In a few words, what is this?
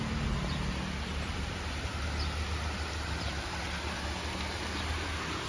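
engine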